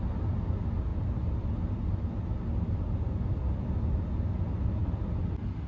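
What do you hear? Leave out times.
Steady low rumble of a car driving: tyre and engine noise heard inside the moving car's cabin.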